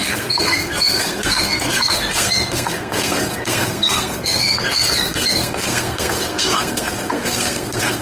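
Wooden spatula stirring and scraping raw rice grains around a nonstick frying pan as the rice dry-roasts, with a steady run of grainy scrapes and clicks. Short high chirps come and go throughout.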